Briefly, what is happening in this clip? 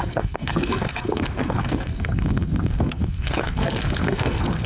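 Wind buffeting the microphone, with irregular splashing and sloshing as water is poured from a jug into a ground squirrel burrow.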